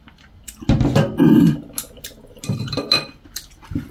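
A dinner plate and chopsticks knocking and clinking as they are handled and set down on a table. There is a cluster of knocks about a second in and a sharp ringing clink about three seconds in.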